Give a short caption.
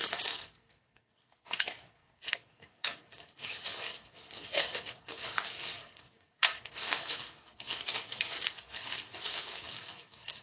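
Plastic wrapping crinkling and crackling as it is pulled apart by hand, in irregular bursts with a few short pauses.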